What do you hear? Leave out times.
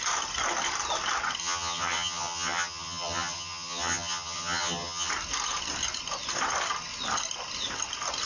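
Homemade pump drill being pumped by its wooden crossbar, the spindle spinning back and forth as the bit drills into a rusty metal sheet.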